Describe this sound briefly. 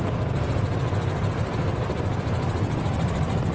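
Helicopter in flight heard from inside the cabin: a loud, steady drone of engine and rotor with a constant low hum.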